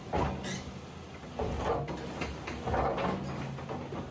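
Heavy earthmoving machinery's diesel engine running steadily, with three loud clunks of heavy stone and steel about a second and a half apart.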